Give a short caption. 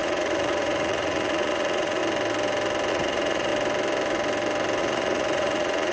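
Super 8 film projector running: a steady mechanical whir with a constant hum that never changes in pitch or level.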